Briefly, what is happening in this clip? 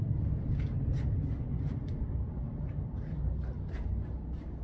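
Soft rustling and scattered light clicks from a hand-held camera phone as the person carrying it walks across carpet, over a steady low hum.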